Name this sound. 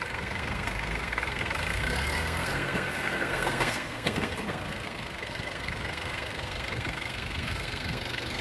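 tractor engine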